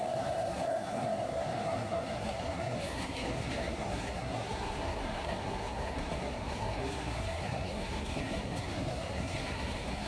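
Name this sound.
freight train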